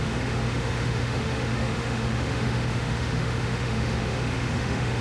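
Steady low hum with an even hiss over it, unchanging throughout: constant background machine or room noise.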